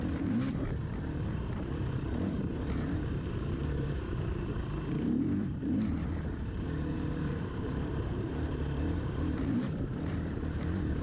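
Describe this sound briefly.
Racing vehicle engines running steadily, a continuous dense drone with a few brief clicks.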